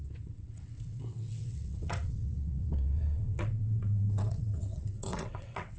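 A low steady rumble with a few light knocks and clicks as a braided paracord sling and a plastic lighter are handled and set down on a wooden table.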